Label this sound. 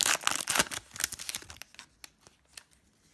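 foil wrapper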